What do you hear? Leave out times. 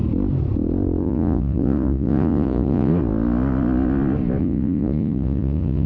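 Dirt bike engine running hard under constant throttle changes, its pitch rising and falling over and over.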